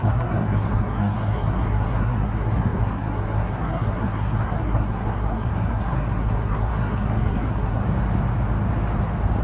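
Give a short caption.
Outdoor ambience: a steady rushing noise and low hum.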